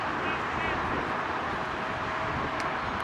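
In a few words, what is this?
whistle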